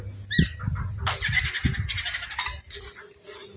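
Steel courtyard gate being unlatched and swung open, with a few metallic clanks and knocks. An animal calls briefly near the start, over a faint steady hum.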